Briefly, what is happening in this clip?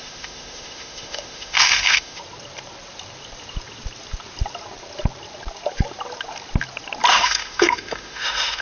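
Sea water sloshing and splashing around a camera at the waterline, in short uneven splashes and gurgles.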